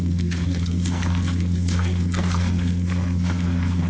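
Shallow muddy water splashing and sloshing in small irregular bursts as bare feet and hands wade through a flooded rice paddy, over a steady low hum.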